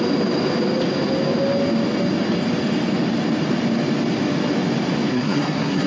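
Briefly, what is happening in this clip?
Virgin Trains Class 390 Pendolino electric train moving past at close range.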